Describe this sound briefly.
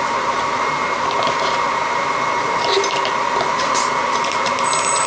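TIG welding arc on steel square tubing, a steady buzz with a thin constant whine and scattered small crackles.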